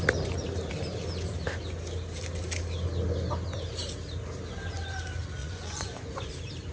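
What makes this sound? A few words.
rooster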